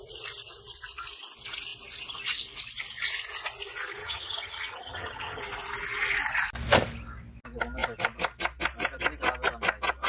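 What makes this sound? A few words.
running water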